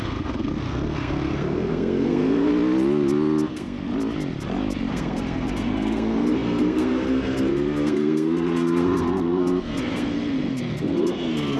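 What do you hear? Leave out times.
Yamaha motocross bike's engine, heard from on board while racing: it revs up and drops back again and again through the gears, with brief cuts where the throttle is shut for corners and jumps.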